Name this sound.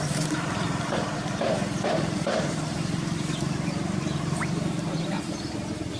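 splashing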